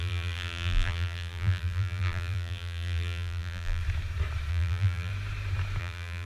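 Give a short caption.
Polaris Ranger 6x6 side-by-side's engine running steadily as it crawls over bumpy tussock ground, its low drone shifting a little in pitch as the throttle changes. A few sharp knocks and rattles come as the vehicle jolts over the hummocks.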